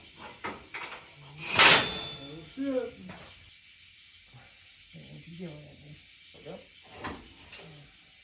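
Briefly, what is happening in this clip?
Sharp metal clanks and knocks, a handful of separate strikes spread out over the time, as steel suspension link bars are handled and fitted into frame brackets. A steady high-pitched tone runs underneath.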